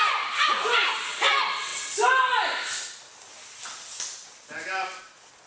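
Martial-arts students shouting short, loud wordless yells (kiai) as they execute a bear-hug defence technique, a string of them in the first couple of seconds, then quieter voices near the end, echoing in a large hall.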